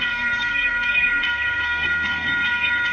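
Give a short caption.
Railroad grade-crossing warning bell ringing without a break, a fast run of evenly repeated metallic strokes on one bright, ringing pitch, sounding while the crossing gates are down for an approaching train.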